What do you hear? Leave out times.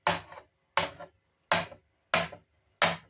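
Cleaver-style knife chopping through a rope of dough and striking the counter.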